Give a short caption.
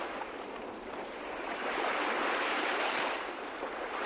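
Small waves breaking and washing up on a sandy shore.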